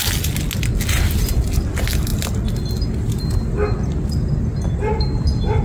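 A dog barking three short times, the barks a second or less apart, over a steady low rumble. Scratchy rustling comes in the first two seconds.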